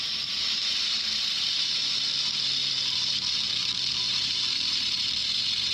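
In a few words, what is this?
angle grinder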